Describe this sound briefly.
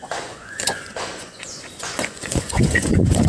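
Aseel chickens clucking.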